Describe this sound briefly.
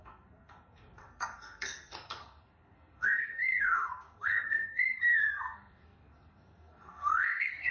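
African grey parrot vocalizing: a few sharp clicks and short chirps.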